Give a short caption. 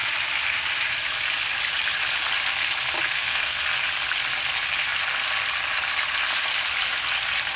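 Chicken pieces frying in hot oil in a stainless steel pan, sizzling steadily.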